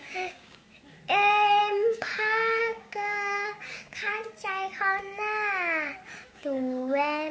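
Young girl singing unaccompanied, starting about half a second in: a string of held notes, several sliding down in pitch, with short breaks between phrases.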